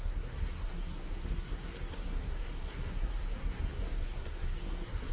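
Steady low rumble and hiss inside the cockpit of a Boeing 777 freighter, with a faint tone that slowly rises in pitch from about halfway through and a few faint clicks.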